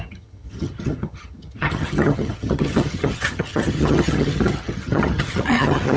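Gift packaging being handled and opened: a click, then from about two seconds in a steady run of rustling and light knocks.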